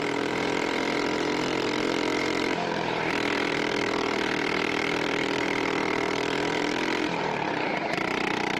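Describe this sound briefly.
Go-kart's small gasoline engine running hard under throttle, heard from the driver's seat, its pitch rising and falling as it accelerates down the straights and eases off for corners, with a few brief dips where the throttle is lifted.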